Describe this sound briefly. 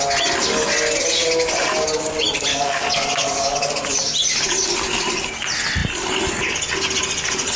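Small birds chirping in the background throughout.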